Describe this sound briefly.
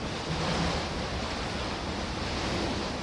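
Steady rushing rumble of a freight train's autorack cars rolling past, wheels running on the rails.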